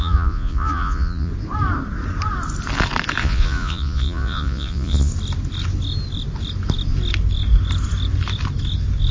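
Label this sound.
insect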